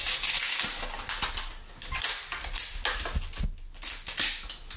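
Clear plastic shrink-wrap crinkling and crackling as hands tear it open and peel it off a small cardboard iPod box, in irregular clicks and rustles with a short pause a little past halfway.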